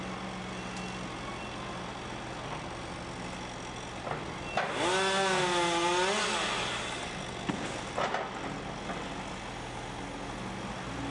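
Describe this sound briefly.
Husqvarna two-stroke chainsaw revved in short bursts, its pitch rising and falling with each.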